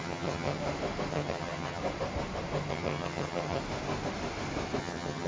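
Paddle steamer under way, its steam engine and paddle wheels running with a steady rhythmic beat.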